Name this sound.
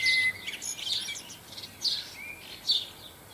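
songbird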